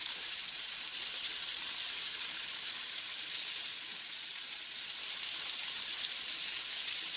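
Chicken pieces frying in a shallow pan, a steady sizzle.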